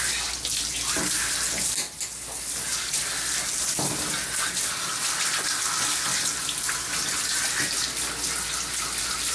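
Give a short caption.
Water spraying from a handheld grooming-tub sprayer onto a small dog's wet coat, a steady hiss with a few brief breaks.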